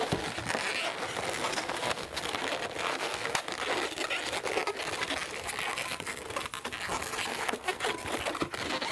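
Inflated latex modelling balloons rubbing against one another as they are twisted and tied together: a continuous rubbing full of small crackles, close to a clip-on microphone.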